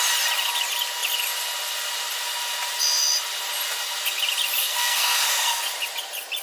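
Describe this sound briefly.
Electric train running sound edited to resemble a maglev.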